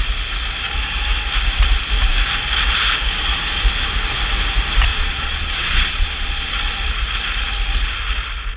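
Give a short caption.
Skis sliding and scraping over packed groomed snow, with wind rumbling on the microphone.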